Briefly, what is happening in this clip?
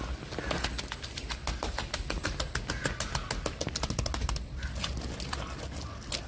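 Hands patting and slapping wet mud onto the surface of a mud sculpture.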